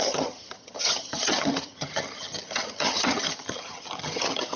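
A cardboard Mystery Minis blind box being torn open by hand: a series of short, sharp rips and crackles of card. The loudest come near the start and around the middle.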